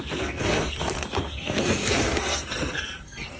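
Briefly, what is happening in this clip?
A flock of chickens clucking.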